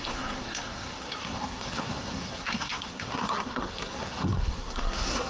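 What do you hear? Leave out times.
A person chewing a mouthful of octopus and rice noodles, with scattered wet mouth clicks and smacks.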